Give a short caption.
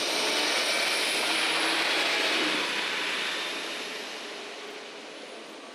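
Rurtalbahn diesel railcar VT 212 passing over a level crossing.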